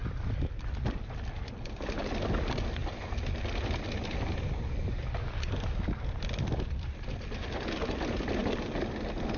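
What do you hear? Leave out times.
Wind buffeting the action-camera microphone over a Pivot Switchblade full-suspension mountain bike descending a dirt trail at speed, its tyres rolling on dirt and its chain and frame rattling, with frequent short knocks over bumps.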